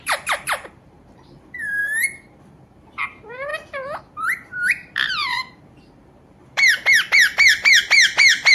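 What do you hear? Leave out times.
Rose-ringed parakeet calling: scattered short chirps and whistles whose pitch sweeps up and down.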